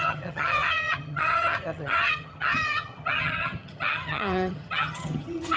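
A stray dog crying out over and over in short, high-pitched cries of about half a second each, with a lower, rising cry near the end.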